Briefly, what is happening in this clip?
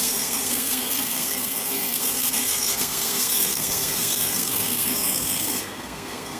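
Handheld rotary grinder with an abrasive disc buffing the rubber around a damaged spot on a tractor tire's sidewall: a steady rasping grind that briefly drops away several times as the disc eases off the rubber.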